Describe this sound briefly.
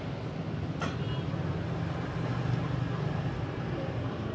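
Indistinct background voices over a steady low hum.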